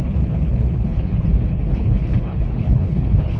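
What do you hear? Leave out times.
Steady low rumble inside the cabin of an Airbus A318 taxiing on the ground, its CFM56 engines at low taxi power, with a few faint clicks.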